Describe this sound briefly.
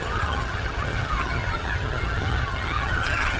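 Crowd of beachgoers in the surf: many distant overlapping voices, shouts and children's cries, over a low rumble of moving water.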